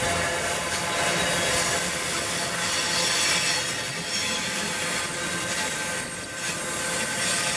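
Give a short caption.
Container wagons of a long freight train rolling past close by: steady wheel-on-rail noise with several high, steady squealing tones from the wheels.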